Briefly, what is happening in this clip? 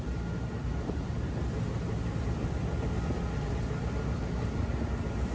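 Tractor-mounted straw bedding blower running steadily, its tractor engine and fan chopping a bale and blowing the straw out of the spout.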